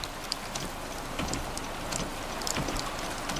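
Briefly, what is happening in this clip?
Outdoor ambience in deep snow.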